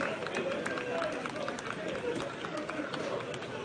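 Indistinct men's voices and shouts carrying across an open stadium pitch, over a steady outdoor hiss with scattered short clicks.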